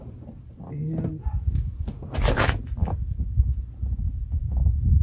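Fabric seat-back organizer and its straps rustling and being handled as it is fitted over a pickup's headrest. There is a short, sharper rustle about two and a half seconds in, over a low rumble.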